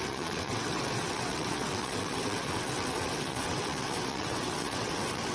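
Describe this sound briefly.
Rain-swollen stream rushing steadily over a series of small stone cascades.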